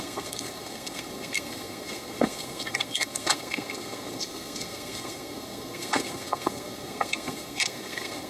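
Scattered small metallic clicks and clinks of motorcycle engine parts being handled by hand at the cylinder, over faint room hiss; the sharpest clicks come about three, six and seven and a half seconds in.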